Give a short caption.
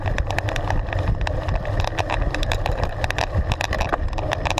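Mountain bike ridden fast down a dirt and gravel trail: a steady rumble of wind and tyres, with frequent knocks and rattles as the bike goes over bumps.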